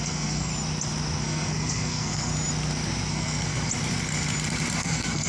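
Radio-controlled model Cessna 337, with front and rear propeller engines, running at low throttle as it comes in to land. Its engine sound grows louder and turns into a rapid popping over the last couple of seconds as it nears and touches down.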